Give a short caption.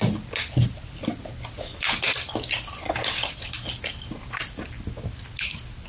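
Close-miked chewing of crispy fried breakfast food, hash brown and bacon, with many quick wet clicks of the mouth and a few longer crunchy bites.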